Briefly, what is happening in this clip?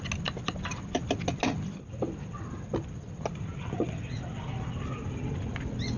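Small blade cutting and shaving green bamboo.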